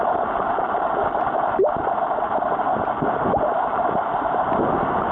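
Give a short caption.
Flowing stream water heard from underwater.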